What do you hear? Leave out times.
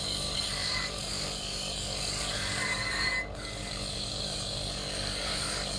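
Electric bench grinder's abrasive wheel grinding a steel cleaver blade forged from an old file: a steady rasping hiss over the motor's hum.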